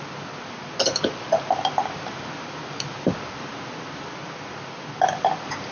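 Metal ladle clinking against a pot of hot strawberry jam and against a canning funnel on a glass jar while the jam is scooped and poured. A quick run of light clinks about half a second in, a single knock midway, and two more clinks near the end.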